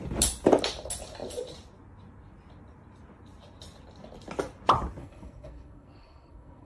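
A few short knocks and thumps in a small room: a cluster of them from about half a second to one and a half seconds in, and two more about four and a half seconds in.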